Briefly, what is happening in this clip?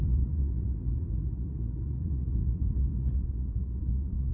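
Opel Astra H being driven: a steady low rumble of engine and road noise, rising and falling slightly.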